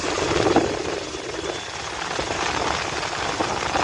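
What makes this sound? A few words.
vehicle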